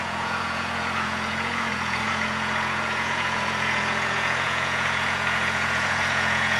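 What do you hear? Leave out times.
Kubota BX1880 sub-compact tractor's three-cylinder diesel engine running at a steady speed, its pitch shifting slightly a couple of times.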